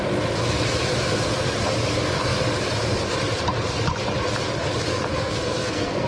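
Salsiccia sausages sizzling steadily in hot olive oil with onions in a stainless steel pot, stirred with a wooden spoon, with a few light knocks of the spoon against the pot around the middle.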